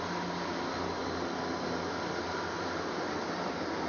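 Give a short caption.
Class 143 Pacer diesel multiple unit pulling away.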